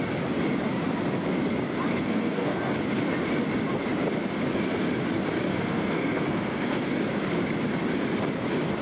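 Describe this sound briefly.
Catamaran ferry under way: a steady rush of water along the hulls over the drone of its engines, with wind buffeting the microphone.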